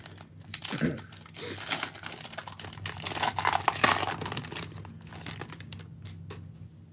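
Wrapper of a 2021 Topps Chrome baseball card pack crinkling and tearing as it is ripped open by hand, loudest from about half a second in to halfway through, then lighter crinkling as the cards are drawn out.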